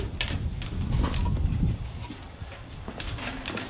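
Knocks, clicks and scrapes of a wooden-framed mortar rack of cardboard tubes being lifted and turned around by hand on a plywood board, in a burst in the first second and a half and again a little after three seconds.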